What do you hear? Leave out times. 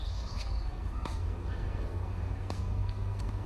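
Tennis rally: sharp knocks of rackets striking the ball.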